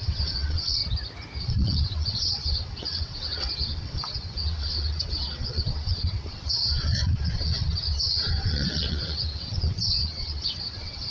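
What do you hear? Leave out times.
Many small birds chirping and twittering in a steady high chorus.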